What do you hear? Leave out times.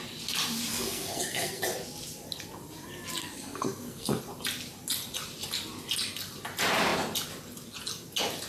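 Close-up eating sounds: wet chewing and lip smacking, with many small clicks and squishes as food is picked up by hand.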